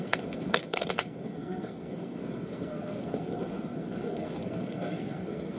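Steady low drone of a passenger ferry under way, heard from inside the cabin, with faint voices in the background. About half a second in comes a quick cluster of four sharp clicks.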